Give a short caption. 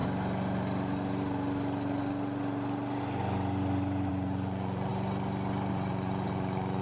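A Toro Recycler 22-inch lawn mower's single-cylinder four-stroke engine running at a steady speed with its blade spinning, having started on the first pull.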